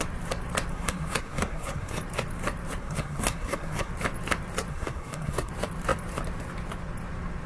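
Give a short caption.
A deck of tarot cards being shuffled by hand.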